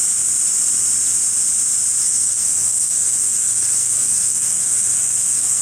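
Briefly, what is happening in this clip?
A chorus of cicadas buzzing steadily, one high, even, unbroken sizzle with no pauses.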